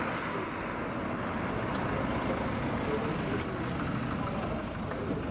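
A Citroën-based motorhome driving slowly along the road and pulling up, its engine and tyres making a steady road noise.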